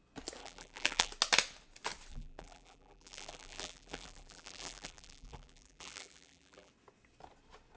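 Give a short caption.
A cardboard trading-card blaster box being torn open by hand and its foil card packs handled and opened, in irregular bursts of tearing and crinkling.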